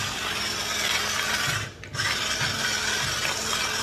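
Salt grinder grinding salt: a steady gritty rasp that breaks off briefly about halfway through, then starts again.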